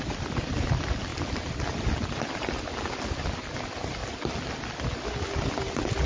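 Light rain falling on vegetation, a steady hiss with separate drops clicking sharply close by, a few at a time, coming more often near the end.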